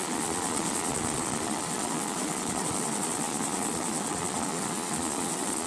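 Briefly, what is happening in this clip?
A steady, even hiss of background noise with no distinct strokes.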